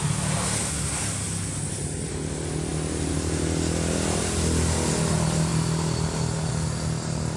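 A motor engine running steadily, its pitch drifting slightly, louder in the middle and easing off near the end, over the constant rush of fast-flowing water in a narrow stone-lined ditch.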